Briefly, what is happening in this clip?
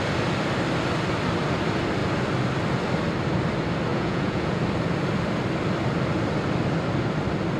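Two Van der Nat medium professional dark-gold firework fountains burning, a steady loud rushing hiss of spraying sparks.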